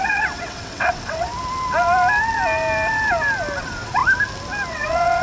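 A pack of timber wolves howling in chorus, faint and distant: several long howls overlap at different pitches, some gliding up or down, with short quick rising calls among them.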